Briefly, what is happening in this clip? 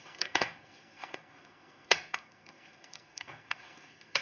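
Samsung A6+ phone's frame and housing handled and pressed together by hand: light rustling with a few sharp plastic clicks.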